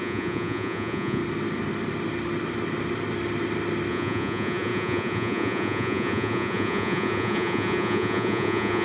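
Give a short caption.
Diesel engine of heavy road-building machinery running steadily.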